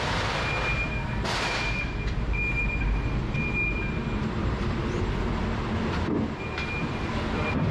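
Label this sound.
warning beeper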